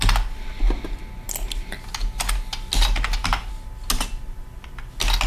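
Typing on a computer keyboard: short, irregular runs of keystrokes with brief pauses between them.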